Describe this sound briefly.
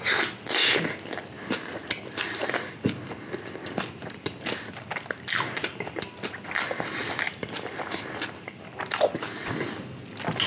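A person chewing and biting into chilly chicken momos close to the microphone: irregular wet mouth sounds and small crunches, with a few louder bites here and there.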